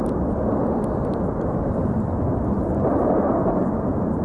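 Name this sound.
volcanic eruption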